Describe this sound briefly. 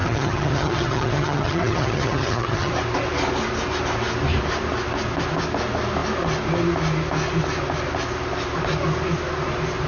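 Soft pastel stick scratching on paper in many short, quick strokes.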